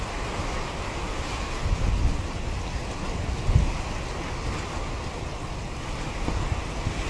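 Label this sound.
wind and rain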